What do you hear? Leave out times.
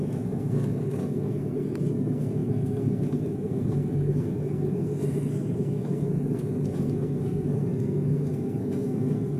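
Steady low rumble inside an airliner's cabin as it taxis, the jet engines running at taxi power.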